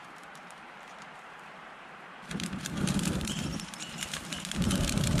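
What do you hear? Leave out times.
Campfire catching.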